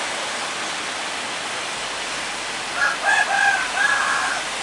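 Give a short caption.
Surf breaking steadily on the beach.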